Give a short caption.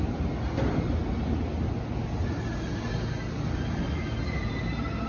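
Steady low rumble at a station platform beside a stationary JR E231 series electric commuter train.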